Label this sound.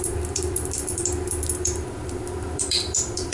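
spoon and pan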